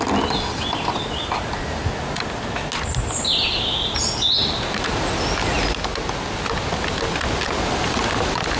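Outdoor ambience: a few short bird chirps about halfway through, with scattered sharp ticks and clicks over a low steady hiss.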